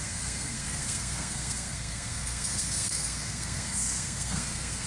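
Steady low outdoor rumble, with a few faint high chirps about three and four seconds in.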